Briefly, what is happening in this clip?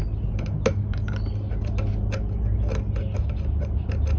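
Irregular small clicks and ticks of a Phillips screwdriver backing out the screws on the top of a water purifier unit while its parts are handled, over a steady low hum.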